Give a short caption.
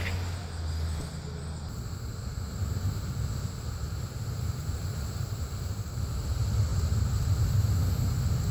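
Mountain bike ridden past on a dirt trail.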